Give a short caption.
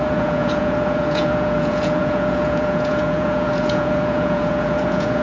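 Carving knife whittling a wooden block by hand: scattered faint clicks as the blade slices off chips. A steady hum with a constant whine runs underneath and is the loudest sound.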